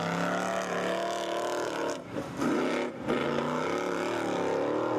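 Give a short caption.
Formula Offroad unlimited-class buggy's engine revving hard as it claws up a steep sand hill.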